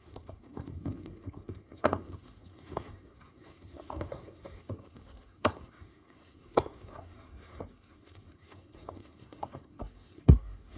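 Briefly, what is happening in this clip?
Bamboo sushi rolling mat being pressed and rolled by hand on a wooden board: irregular clicks and taps of the bamboo slats, a few sharper than the rest, over soft handling noise.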